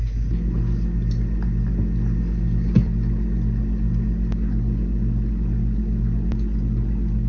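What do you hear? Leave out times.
Cooking and handling sounds: scattered knocks and clicks of a pan and its glass lid.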